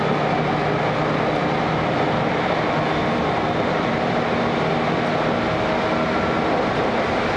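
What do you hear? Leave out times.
Cabin running noise of a JR Kyushu 813 series 100 subseries electric train under way: a steady rumble of wheels on rail, with a few steady tones running through it.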